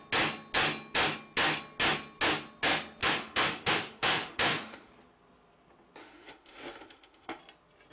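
Chipping hammer striking a fresh flux-core weld bead on a steel plate to knock off the slag: about a dozen sharp, evenly paced metal strikes, roughly two and a half a second, stopping about four and a half seconds in. A few faint knocks follow.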